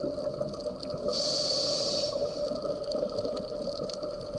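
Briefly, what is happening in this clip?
Scuba diver breathing underwater through a regulator.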